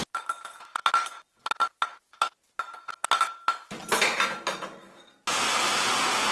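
Irregular metal knocks and clinks with a ringing tone, from the steel drive shell and flange of a Procunier tapping head being knocked and worked apart by hand. About five seconds in, a steady rushing noise starts abruptly.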